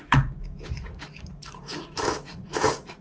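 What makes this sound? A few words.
noodle slurping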